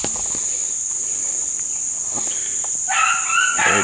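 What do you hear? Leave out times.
A pack of running hounds barking and bawling on a trail.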